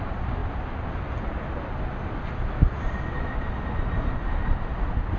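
Docklands Light Railway train approaching along the track, a steady low rumble. A thin, steady high whistle holds for about a second and a half midway.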